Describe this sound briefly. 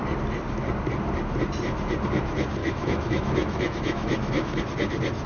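Red coloured pencil shading on paper in fast, even back-and-forth strokes. The pencil is held at steady pressure, building the colour up to the point where the paper will take no more.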